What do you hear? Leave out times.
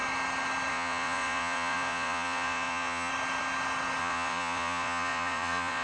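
Harbor Freight electric heat gun running steadily.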